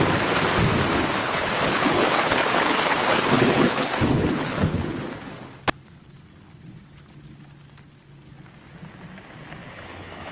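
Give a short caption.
Heavy rain falling with thunder rumbling.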